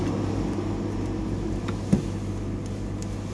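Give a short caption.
Steady low electrical hum.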